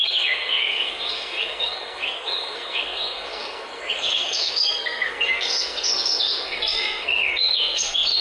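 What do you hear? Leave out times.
Small birds chirping continuously, many short calls overlapping, over a steady soft hiss.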